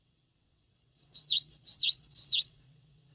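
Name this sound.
tit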